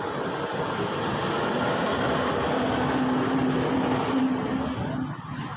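A motor vehicle passing close by on the road: its noise swells to a peak with a steady engine note about three to four seconds in, then fades away about five seconds in.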